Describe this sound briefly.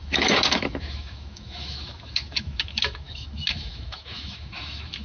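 Ratchet and wrench working the bolts on a plastic intake manifold.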